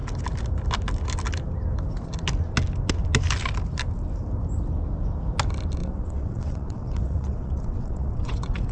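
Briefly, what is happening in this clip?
Black-billed magpie pecking and cracking at in-shell peanuts on a wooden platform feeder.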